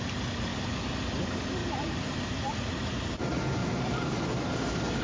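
Steady low rumble of outdoor background noise. About three and a half seconds in it cuts abruptly to a slightly louder indoor room noise with a faint steady high hum.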